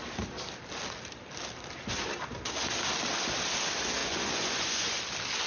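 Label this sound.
packaging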